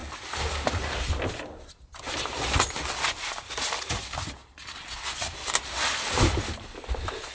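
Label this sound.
cordless drill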